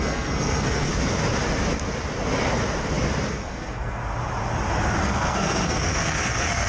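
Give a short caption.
Passenger train passing close at speed.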